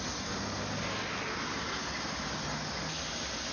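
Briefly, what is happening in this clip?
Norfolk Southern diesel-electric freight locomotives led by a GE Dash 9-44CW running with a steady engine drone.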